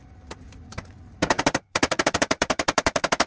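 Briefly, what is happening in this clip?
A hammer striking a steel piece laser-welded to a steel welding cart, metal on metal, to break the weld loose. A few separate blows.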